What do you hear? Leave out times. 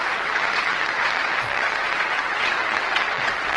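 A large audience applauding, a steady, unbroken ovation.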